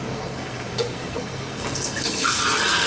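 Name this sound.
liquid pouring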